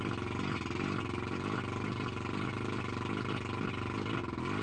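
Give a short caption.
1989 Mercury 100 two-stroke outboard motor running steadily at a fast idle of roughly 1200–1400 rpm.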